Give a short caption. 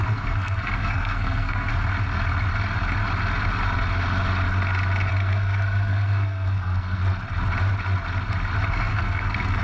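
Briggs & Stratton LO206 single-cylinder four-stroke kart engine running loud and fairly steady, close up from the kart's front fairing.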